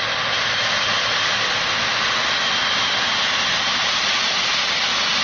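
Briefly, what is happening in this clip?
Boeing 777-300ER's GE90 jet engines at takeoff thrust as the airliner climbs away, the noise slowly fading.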